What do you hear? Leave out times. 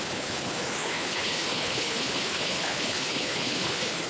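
Steady rushing of a waterfall.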